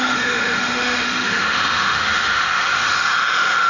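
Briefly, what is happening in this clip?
Corded circular saw starting up and cutting through a pressure-treated wood board, its motor and blade whining steadily under load.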